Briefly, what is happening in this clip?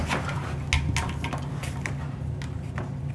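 Wooden chair-rail moulding being pressed and shifted against beadboard panelling by hand: scraping and rubbing of wood on wood, with a few sharp knocks.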